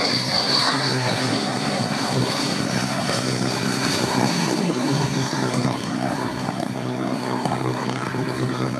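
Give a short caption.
Light propeller aircraft's piston engine running steadily close by, a constant drone.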